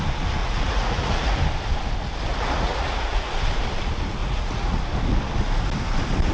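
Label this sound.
ocean waves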